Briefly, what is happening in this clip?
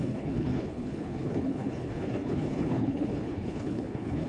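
Stockholm Metro C15 train running through a tunnel, heard from inside the car: a steady low rumble of wheels on rail.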